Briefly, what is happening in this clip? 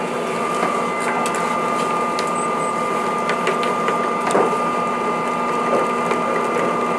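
Induction hob humming steadily with a high whine under a stainless pot of boiling water. Three sharp knocks stand out.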